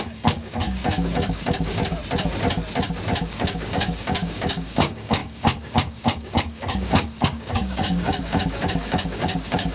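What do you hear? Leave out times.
1910 Cooper-Bessemer 35 HP single-cylinder two-stroke engine running, firing in a regular rhythm of sharp beats as its large flywheel turns.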